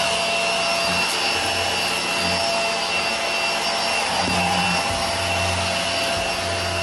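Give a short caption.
HART Pet Glide vacuum cleaner running with a steady high motor whine.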